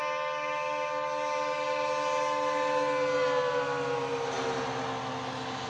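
Indian Railways WDP4 diesel locomotive's horn sounding one long continuous blast as it approaches at speed. About three and a half seconds in, the pitch drops as the locomotive passes, and the rush and rumble of the passing train takes over while the horn carries on lower.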